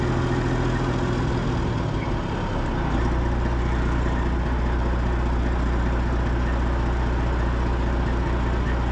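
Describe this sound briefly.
Semi truck's diesel engine running steadily.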